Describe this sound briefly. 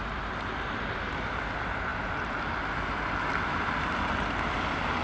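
Steady machinery rumble and hiss of the passenger and train ferry Mecklenburg-Vorpommern as it comes in toward the harbour.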